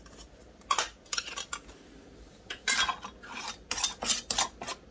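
Metal canning lids and screw bands clinking against glass half-pint jars as they are put on, an irregular string of sharp clicks and taps, the sharpest about half a second in and about two and a half seconds in.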